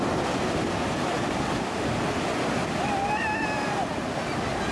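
Ocean surf washing and breaking in a steady rush, with wind on the microphone. A brief high call rises over it about three seconds in.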